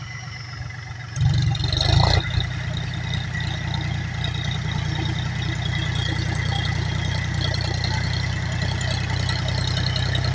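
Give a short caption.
John Deere tractor's diesel engine running steadily as it pulls a disc bed-former through the soil.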